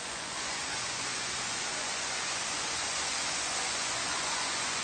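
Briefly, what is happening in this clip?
Tall indoor waterfall pouring down onto a stone floor.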